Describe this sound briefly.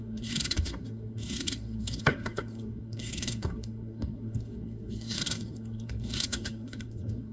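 A kitchen knife peeling a green apple.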